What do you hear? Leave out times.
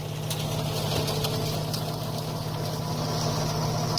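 Diesel engine of a New Holland TCE 50 tractor running steadily while it drives a flail mower through weeds.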